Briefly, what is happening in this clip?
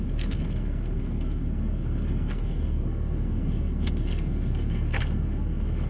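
Vehicle engine idling steadily while stopped, a low even sound, with a few faint clicks scattered through.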